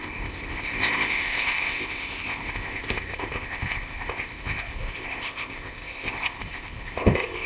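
Choppy water splashing and slapping against a kayak and the side of a boat's hull, over a steady low rumble, with a louder knock near the end.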